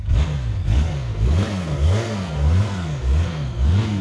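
Benelli TRK 502's parallel-twin engine, stationary, being revved in quick repeated throttle blips. The revs rise and fall about seven times at an even pace, a little under two blips a second.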